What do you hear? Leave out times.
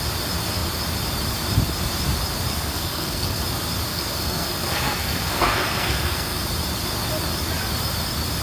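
Factory floor noise: a steady rumble under a constant high whine.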